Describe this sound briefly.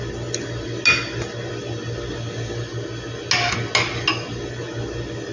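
A spoon clinking against a white baking dish while spreading cream over a layer of biscuits.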